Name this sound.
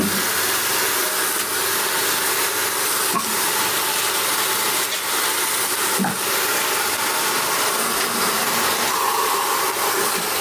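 frying food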